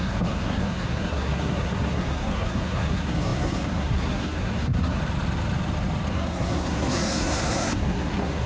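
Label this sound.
cordless drill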